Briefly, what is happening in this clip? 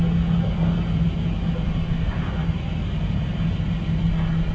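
A steady low hum over a low rumble, with no other events.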